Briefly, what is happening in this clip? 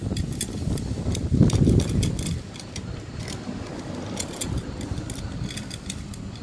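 Large tuxedo cat crunching dry kibble, in runs of crisp clicking crunches with short pauses between.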